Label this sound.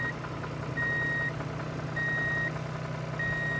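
bulldozer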